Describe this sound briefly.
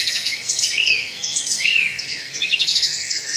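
A chorus of small birds chirping and singing: many quick, overlapping calls.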